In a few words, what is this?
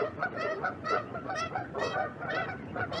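waterfowl flock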